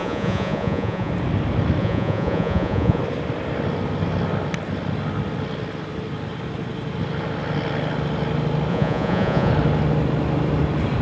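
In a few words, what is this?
light aircraft engine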